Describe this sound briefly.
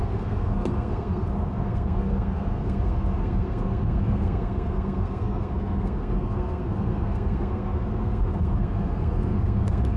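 Car driving at highway speed, heard from inside the cabin: a steady low rumble of road and engine noise with a constant hum.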